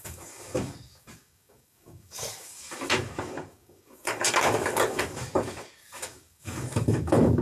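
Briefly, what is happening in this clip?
Scattered knocks, bumps and clatter of tools and wood being handled and moved about in a small wooden workshop.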